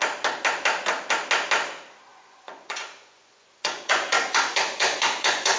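Rapid metal-on-metal tapping: a pair of pliers used as a hammer on another pair of pliers gripping a rivet whose centre pin broke off, to flatten it. Two runs of about four to five taps a second with a pause between.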